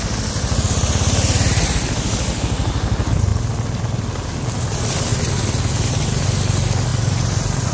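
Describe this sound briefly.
Vehicles passing one by one on a wet road, their tyres hissing on the water.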